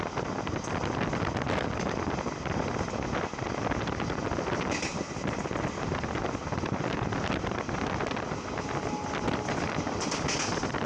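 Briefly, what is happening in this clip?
Passenger express train running at speed, heard from an open coach doorway: a steady rumble and rush of wheels on rails mixed with wind on the microphone.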